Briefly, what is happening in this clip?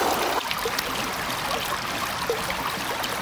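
Shallow river water rippling and gurgling over stony riffles in a steady rush.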